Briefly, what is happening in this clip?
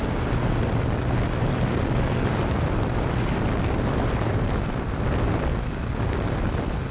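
Heavy wind noise buffeting the microphone, with a steady low hum underneath.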